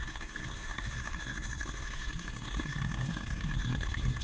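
Small ethanol-fired Stirling engine running with a steady mechanical whir and a fast, even ticking, coasting on its remaining heat after the flame has been blown out.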